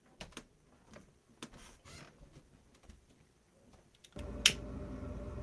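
Light clicks and handling, then a sharp click and a butane torch flame burning steadily from about four seconds in, heating heat-shrink tubing over a soldered wire joint.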